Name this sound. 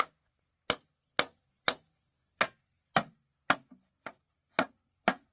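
chopping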